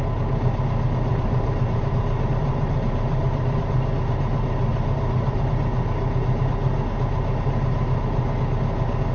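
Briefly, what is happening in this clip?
Kubota tractor's diesel engine idling steadily in neutral, with the rotary cutter's blades disengaged after the mower jammed on buried debris.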